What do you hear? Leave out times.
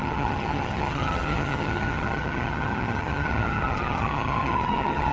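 An emergency vehicle's siren wailing.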